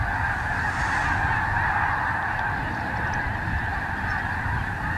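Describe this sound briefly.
A huge flock of snow geese calling at once: a dense, unbroken din of high honks.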